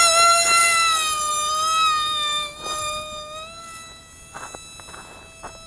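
Brushless electric motor and propeller of a small Hubsan F22 RC airplane at high throttle, just after a hand launch. It makes a high buzzing whine with a slightly wavering pitch. The whine fades as the plane flies away and is mostly gone about three and a half seconds in.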